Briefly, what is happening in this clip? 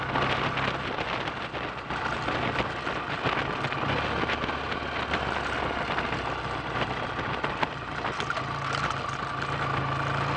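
Freshly rebuilt BSA A65 Thunderbolt's 650 cc parallel-twin engine running on the road, its note stepping up and down several times as the speed changes. A steady rushing hiss of wind on the microphone runs under it.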